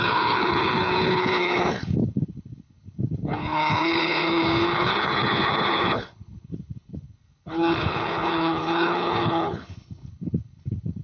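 Dromedary camels mating, giving three long, harsh calls of two to three seconds each, with short, irregular low pulses in the gaps between them.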